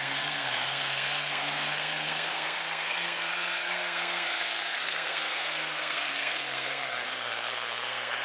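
Super Farm class pulling tractor's turbocharged diesel engine running hard under load as it drags the weight sled, pouring black smoke. It makes a loud, steady engine note with a heavy high hiss, the pitch dipping and recovering slightly.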